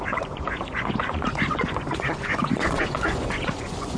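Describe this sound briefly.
Mallards quacking in bouts of rapid short calls.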